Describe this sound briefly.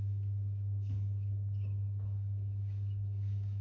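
A loud, steady low hum, with faint soft rustles of a fluffy blanket as a baby monkey shifts and sits up on it.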